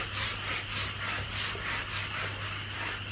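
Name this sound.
whiteboard eraser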